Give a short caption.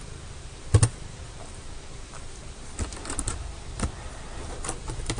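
Scattered single clicks of a computer keyboard and mouse.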